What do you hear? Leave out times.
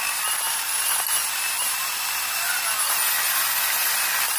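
Angle grinder with a flap disc grinding the welded seams of sheet steel: a steady high whine over grinding noise, with a few sharp knocks from the work being handled.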